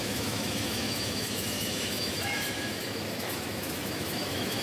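Flux-cored arc welding (FCAW): the wire-fed arc sizzling and crackling steadily, with a low steady hum underneath.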